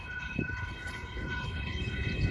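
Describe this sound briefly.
Railroad crossing bell ringing in a fast, steady repeating pattern while the crossing gate arms rise, over a low rumble from the train moving off.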